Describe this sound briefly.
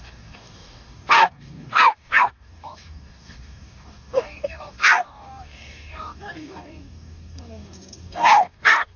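Small dogs playing tug-of-war over a rope toy.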